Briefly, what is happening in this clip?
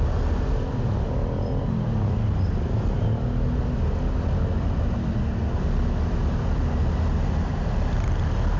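Steady, loud wind rumble on an action camera's microphone while riding a motorbike at road speed, with the bike's engine and tyre noise underneath.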